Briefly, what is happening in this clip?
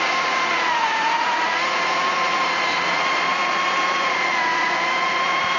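Stihl MSA 140 C battery chainsaw cutting through solid 8-inch ash: a steady electric-motor whine that sags a little now and then as the chain bites.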